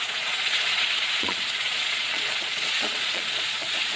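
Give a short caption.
Ground tomato and coconut paste sizzling in hot oil in a metal kadai, a steady frying hiss as it is stirred.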